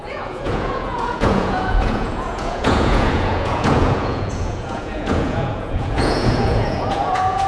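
A squash rally: the ball is struck by racquets and hits the court walls several times, roughly once a second, each hit a sharp smack in a hard, echoing court, with short squeaks of shoes on the wooden floor.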